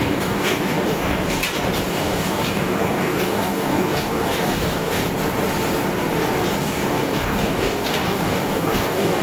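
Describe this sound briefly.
Seawater gushing and churning down a fish chute into a ship's hold, with tuna splashing and knocking as they drop in. Over it runs a steady rumble of machinery.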